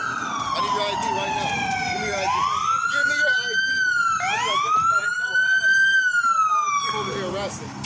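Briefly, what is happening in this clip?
Police car siren wailing, its pitch rising quickly and falling slowly over about four cycles.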